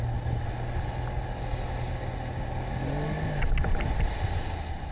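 Outboard motor of an inflatable coach boat running steadily, revving up briefly about three seconds in and easing back, over wind and water noise. A few sharp knocks near four seconds in.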